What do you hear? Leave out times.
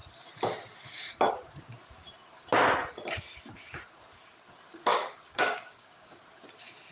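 Wooden rolling pin rolling out dough on a wooden chopping board. About nine uneven knocks and strokes of wood on wood.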